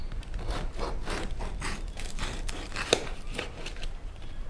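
Crinkling, tearing crackles of something being handled and pulled apart, a quick irregular run lasting about three seconds, with one sharper crack near the end of the run.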